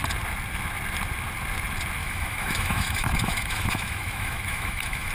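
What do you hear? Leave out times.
Mountain bike descending a gravel road at speed: wind rushing over the camera microphone and tyres rolling over loose gravel, with sharp rattles and clacks from the bike over bumps.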